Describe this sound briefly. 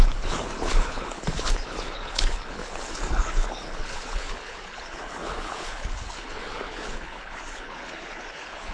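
Outdoor movement noise from a fly angler on a grassy riverbank: rustling and scattered soft knocks over a steady low rumble.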